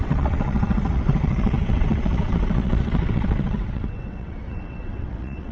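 Gas burner flame in an industrial furnace burning with a loud, rough rumble, then dropping to a lower, steadier hum about four seconds in.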